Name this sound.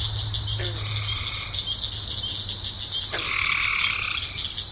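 frog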